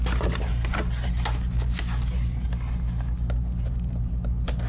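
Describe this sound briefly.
Foil trading-card pack wrappers being torn open and crinkled, with cards being handled, in irregular rustles and sharp crackles over a steady low electrical hum.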